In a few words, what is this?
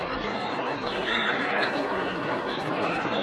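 bird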